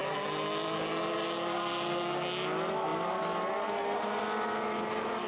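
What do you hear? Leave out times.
Rallycross car engines racing on a dirt and tarmac circuit.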